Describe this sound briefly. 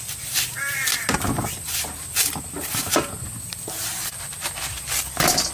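Large kitchen knife cutting watermelon, the blade rasping through rind and flesh.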